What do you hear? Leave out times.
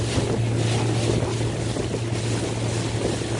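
Yamaha outboard motor running with a steady low hum as the boat moves, with wind buffeting the microphone and water rushing past the hull.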